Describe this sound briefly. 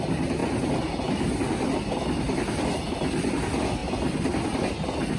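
EF210 electric locomotive and its container freight wagons passing close by, the wheels clattering rhythmically over rail joints and turnouts.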